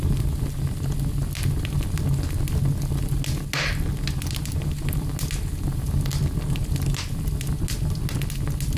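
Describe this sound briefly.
Wood campfire crackling.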